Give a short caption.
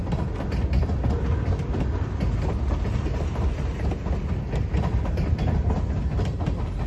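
Freight cars rolling past: a steady rumble of steel wheels on rail, with rapid clicks of the wheels passing over rail joints.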